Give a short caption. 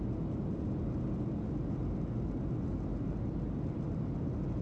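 Steady cabin noise of a Boeing 737-700 in flight: the deep, even rush of its CFM56-7B engines and the airflow around the fuselage, heard from inside the cabin over the wing.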